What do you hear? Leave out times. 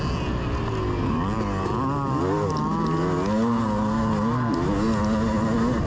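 1986 Honda CR500's single-cylinder two-stroke engine being ridden hard on a motocross track, its pitch climbing and dropping over and over as the throttle is opened and closed through the course.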